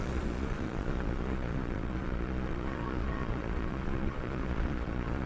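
Triumph Tiger 800 motorcycle ridden at steady road speed, heard mostly as a steady rush of wind on the camera microphone, heaviest in a low rumble.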